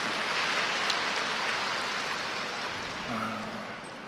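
Large audience applauding in a hall, steady clapping that dies away near the end.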